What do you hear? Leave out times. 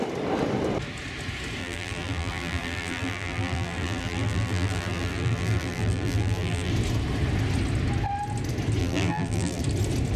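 Narrow-gauge train rolling along its track: a steady low rumble with the clickety-clack of the wheels over rail joints.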